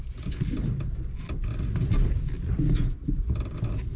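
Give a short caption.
Rustling, scuffing and light knocks as a long PVC drain pipe is handled and pushed into a fitting.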